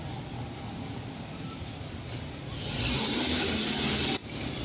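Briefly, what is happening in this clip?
Road traffic on a nearby street.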